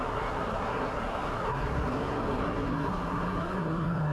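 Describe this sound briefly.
Engine of the vehicle being driven.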